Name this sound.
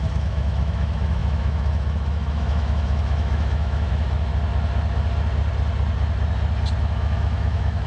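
diesel locomotive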